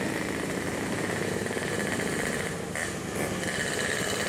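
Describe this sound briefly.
A pack of Yamaha RX-King two-stroke single-cylinder motorcycles riding past together, their engines being revved (blayer). Many engines overlap into one loud, unbroken, rasping sound whose pitch wavers constantly.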